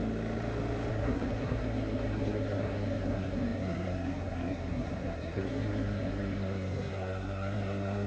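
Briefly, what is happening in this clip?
Motorcycle engine heard from the bike while it is ridden, its revs rising and falling several times through the bends.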